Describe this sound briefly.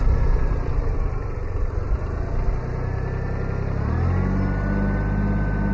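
Kubota B7100 sub-compact tractor's three-cylinder diesel engine running.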